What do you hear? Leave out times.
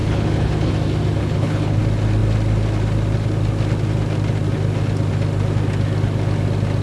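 Nissan RB25DET turbocharged straight-six idling shortly after start-up, still warming.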